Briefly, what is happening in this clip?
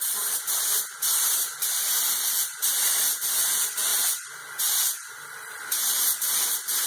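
Compressed-air paint spray gun hissing as paint is sprayed.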